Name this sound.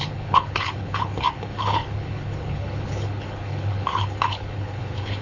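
spoon and bowl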